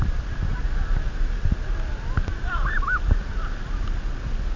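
Water lapping and knocking against a kayak's hull close to the camera. A few short bird calls, each rising and falling in pitch, come about two and a half to three seconds in.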